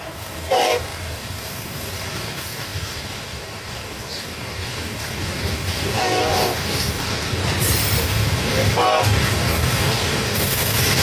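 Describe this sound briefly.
Union Pacific SD70ACE's raised-letter Nathan K5LLA five-chime air horn sounding at a grade crossing.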